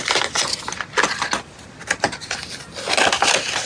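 Paper banknotes and a clear plastic binder envelope rustling and crinkling as cash is slid into the pocket and the binder page is turned: several short rustles, a lull about halfway, then more rustling.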